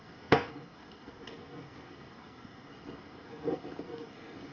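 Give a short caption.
Plastic round knitting loom being worked as loops are lifted off its pegs with a needle during the cast-off.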